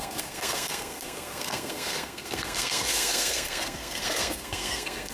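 Cardboard box being opened by hand and the paper inside handled: rustling and scraping, with a few light clicks and taps.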